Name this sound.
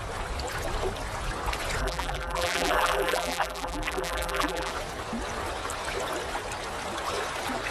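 water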